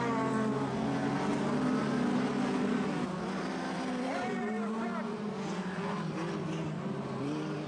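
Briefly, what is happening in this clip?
A pack of four-cylinder speedway sedans racing on a dirt track, several engines running hard at once and rising and falling in pitch as the cars go through the corners.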